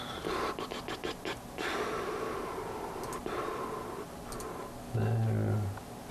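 Computer mouse clicks and keyboard taps: a quick run of clicks about half a second to one and a half seconds in, then a few scattered ticks. Around four and a half seconds in comes a short low hum from a man's voice, the loudest sound here.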